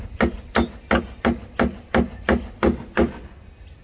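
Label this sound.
hammer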